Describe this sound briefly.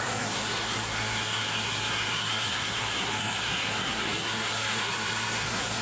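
Golf cart driving at a steady speed on a paved street: a constant motor hum with tyre and wind noise.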